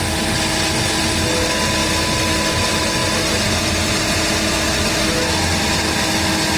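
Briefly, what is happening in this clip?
Cincinnati CH 2500 horizontal machining center running, a steady mechanical hum with steady tones.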